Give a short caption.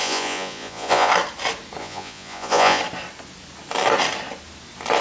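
Small knife slicing through a green onion stalk on a miniature wooden cutting board.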